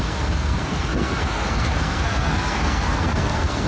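Wind rumbling on a phone microphone on a city sidewalk, with street traffic going by underneath: a steady low rumble with no distinct events.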